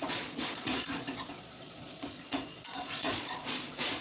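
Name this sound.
spatula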